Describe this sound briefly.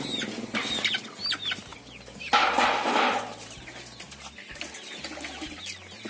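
Young white cockerels crammed into a bamboo basket cage squawking and clucking, with wings flapping and bodies shuffling against the bamboo.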